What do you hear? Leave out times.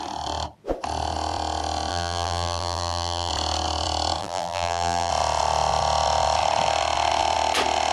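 Small 12 V DC motor running steadily, spinning a washing-machine drain-pump motor used as a generator.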